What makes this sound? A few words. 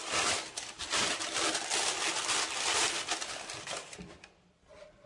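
tissue paper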